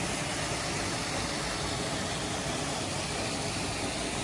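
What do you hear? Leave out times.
Indoor water feature.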